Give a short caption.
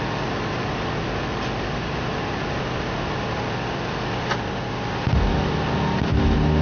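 Liebert computer-room air conditioning unit running.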